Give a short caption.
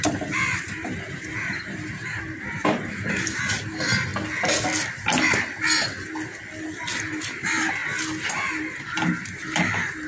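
Knife cutting goat meat on a wooden chopping stump, with scattered sharp knocks of the blade against the wood, while birds call continually in the background.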